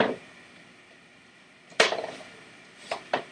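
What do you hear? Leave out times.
A paintbrush working oil paint on a canvas: a few short scrubbing strokes and light taps, spaced out.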